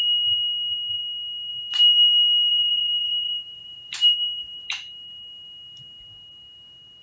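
Small meditation bell or chime struck four times, the last two close together. Each strike rings one clear high tone that sustains and slowly fades, the usual signal closing a meditation practice.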